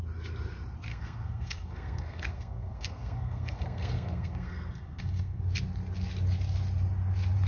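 Footsteps climbing concrete steps, roughly one a second, over a steady low rumble that grows louder near the end, with heavy breathing.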